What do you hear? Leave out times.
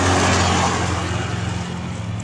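A motor vehicle passing on the road.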